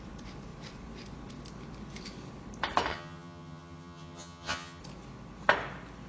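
Small steel hardware clinking in gloved hands: a heim joint, bolt and washers handled and set against steel plates, with three sharp metal clinks about a second or two apart in the second half and faint rattles between.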